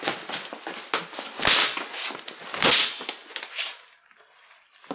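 Bullwhip cracking twice, two sharp loud cracks a little over a second apart, amid lighter clicks and rustling.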